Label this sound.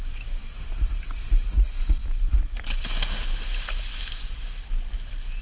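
splash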